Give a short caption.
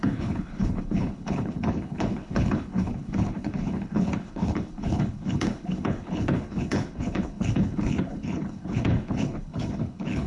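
Front splitter and wheel air dam on a C7 Corvette being handled and pressed into place by hand: a dense, irregular run of knocks, taps and clicks.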